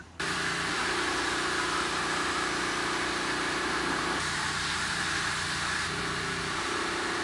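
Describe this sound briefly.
Safety-Kleen parts washer spraying pressurized cleaning fluid onto a chainsaw casing inside its metal cabinet: a few knocks of handling.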